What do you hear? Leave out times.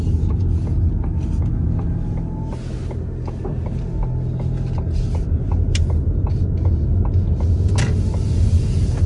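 Low road rumble inside a moving car's cabin.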